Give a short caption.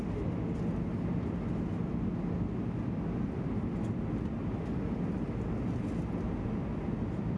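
Steady in-cabin noise of an Airbus A320 descending on approach, heard from a window seat over the wing: engine drone and rushing airflow.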